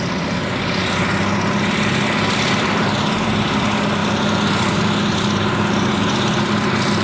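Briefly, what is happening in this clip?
Caterpillar 637 twin-engine scraper's diesel engines running steadily under load as it cuts and loads dirt into its bowl.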